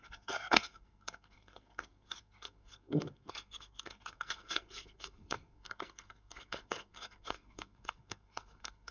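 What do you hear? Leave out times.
Hands handling and pressing a cardstock pillow box whose glued side is setting: many small clicks, scrapes and rustles of card.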